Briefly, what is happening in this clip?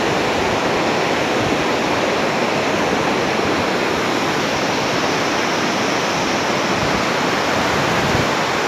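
River rapids rushing over rocks: a steady, loud whitewater rush.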